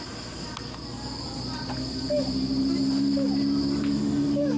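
Steady high-pitched insect buzzing, crickets or cicadas. A single click comes less than a second in. About halfway through, a low steady hum joins, with a short chirp repeating about once a second.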